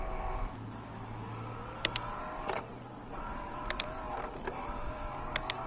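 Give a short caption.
Yamaha PW-SE mid-drive e-bike motor whining as it assists the pedalling, its pitch dipping and rising with the effort. Several sharp clicks are heard along the way.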